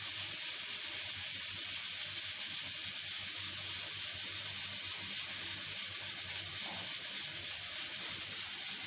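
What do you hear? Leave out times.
Aluminium pressure cooker on a gas burner hissing steadily as steam escapes at its vent weight, a high even hiss that does not change.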